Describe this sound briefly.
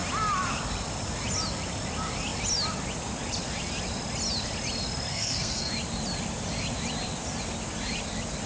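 Japanese wagtail giving short, sharp calls now and then over the steady rush of stream water, with a thin, steady insect buzz.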